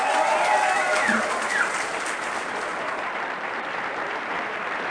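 Crowd applauding loudly, with voices calling out over the clapping in the first second or two.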